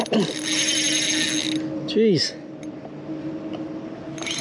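Fishing reel whirring in two bursts, about a second and a half near the start and a shorter one near the end, as a hooked flathead is played.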